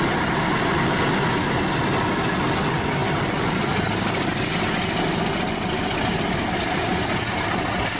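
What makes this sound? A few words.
train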